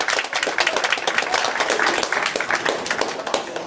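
Audience applauding: many hands clapping at once, dying down slightly near the end.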